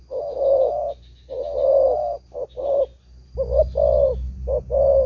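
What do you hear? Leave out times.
Spotted doves cooing over and over in quick runs of low notes, with a faint high chirp repeating behind them. Late on, a low rumble joins in.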